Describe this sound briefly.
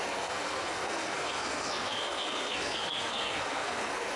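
Steady rush of a cascading waterfall.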